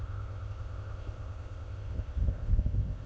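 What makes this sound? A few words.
car door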